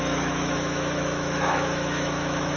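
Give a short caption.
Pressure washer running, its spray hissing against a car's underbody over a steady motor hum.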